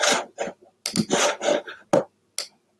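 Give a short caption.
Stylus tapping and stroking on a tablet's touchscreen while words are handwritten: an irregular series of sharp clicks with short scratchy strokes between them.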